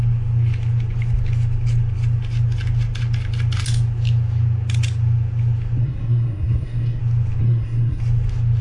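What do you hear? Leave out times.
Small screwdriver backing out tiny screws on a Penn Spinfisher 5500SSV spinning reel's rotor: light clicks and scrapes of metal on metal, over a steady low hum.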